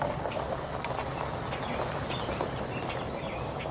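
Steady noise of road traffic, the tyre and engine noise of vehicles passing on the road, with a few faint ticks.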